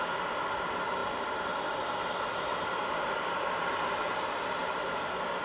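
Four Rolls-Royce Trent 500 turbofans of an Airbus A340-600 at taxi thrust: a steady jet whine over an even hiss.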